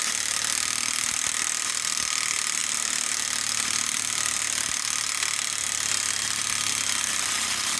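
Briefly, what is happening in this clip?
Cordless impact wrench hammering continuously, driving a puller's forcing screw to press a tight, pressed-on pulley off a Ford CIII power steering pump shaft.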